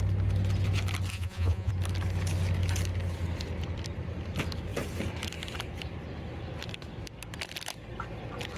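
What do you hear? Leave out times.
Clear plastic parts bag crinkling and crackling as it is cut open with a knife and the AA batteries are taken out, with many small sharp crackles.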